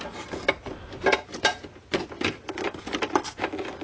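Irregular clicks and small rattles of a ribbon cable and plastic connectors being handled inside a computer case, several sharp clicks a second.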